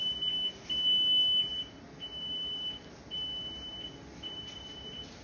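Marine VHF radio's weather-alert alarm beeping: one high, steady beep about a second long, repeating roughly once a second, signalling an incoming weather alert. A low steady hum lies underneath.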